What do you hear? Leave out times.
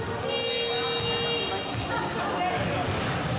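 Basketballs bouncing on a wooden gym floor amid the overlapping voices of many players, echoing in a large sports hall.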